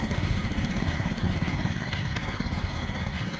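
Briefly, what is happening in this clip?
Motorcycle engine running on a rough off-road track.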